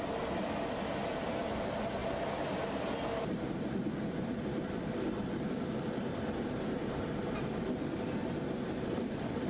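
Narrow-gauge railcar of the former County Donegal Railways running along the track, heard from on board: steady engine and running noise with a faint droning tone. The sound changes abruptly about three and a half seconds in.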